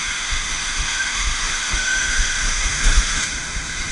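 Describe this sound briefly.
Axi 5345 brushless electric motor of a converted Babetta 215 moped whining under way.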